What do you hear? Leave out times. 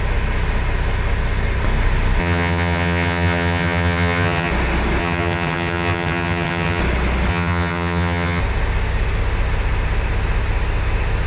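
Ford fire truck's engine running steadily just after being started.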